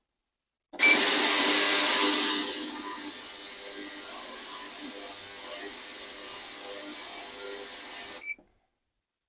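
A 240-watt, 40 kHz ultrasonic cleaner switched on and running on its heated cleaning fluid: a loud hiss for about two seconds that settles to a quieter steady hiss with a faint hum. It starts about half a second in and cuts off suddenly near the end.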